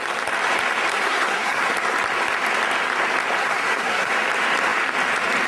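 Audience applauding steadily, a dense sound of many hands clapping.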